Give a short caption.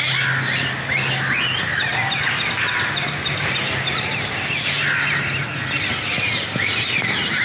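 Outdoor bird calls: many short chirps and calls, overlapping throughout.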